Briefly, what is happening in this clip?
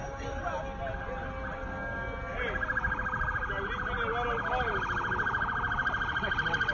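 Emergency vehicle siren sounding a fast-pulsing tone.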